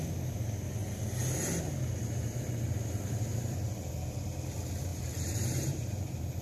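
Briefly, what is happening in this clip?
A lifted mud-bogging pickup truck's engine running steadily, revving up and back down several times as it drives through the mud and water.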